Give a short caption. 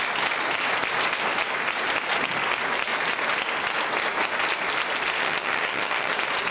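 Audience applause.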